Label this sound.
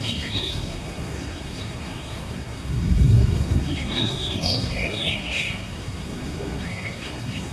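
rain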